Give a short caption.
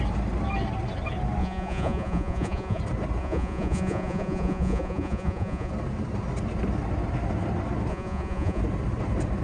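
Keihan 8000 series train running along the line, heard from the driver's cab: a steady rumble of wheels and running gear with faint shifting motor tones.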